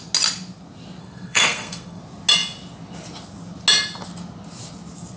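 A metal spoon clinking against a stainless steel mixing bowl: five sharp taps, spaced unevenly. The last tap rings briefly.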